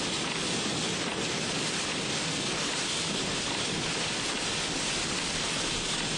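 Wind-driven heavy rain and storm winds of around 80 mph buffeting a moving car, heard from inside the car: a steady, dense rush of noise.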